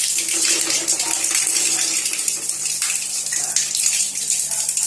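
Water gushing under full pressure from a bathroom wall spout and splashing onto the floor, driven through the main line by a car pressure washer to flush sediment out of the clogged pipe. It is a steady rush with no breaks.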